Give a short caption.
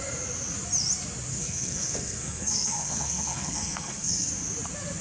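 Steady high-pitched insect chorus, its buzz wavering in a regular pulse, with a few sharp dry crackles.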